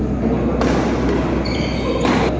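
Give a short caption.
Badminton play in an indoor hall.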